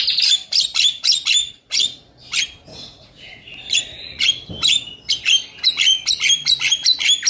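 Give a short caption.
Male Javan myna singing: rapid runs of sharp clicking and chattering notes mixed with harsh squawks, broken by short pauses.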